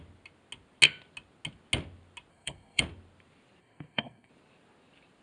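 Claw hammer tapping the end of an Allen key set in a tight screw on an electric ATV winch, to break the screw loose: a run of sharp taps, about four harder blows a second apart with lighter taps between, ending with two blows a little after four seconds.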